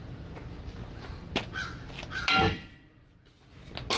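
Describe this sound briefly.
Scattered metal clanks and knocks from a pry bar and tools working on a heavy truck's rear wheel end and brake drum, with bird calls, crow-like caws, at times.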